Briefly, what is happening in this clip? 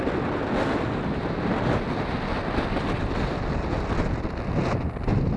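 Steady, loud rush of wind buffeting the microphone of a camera carried by a skier moving downhill.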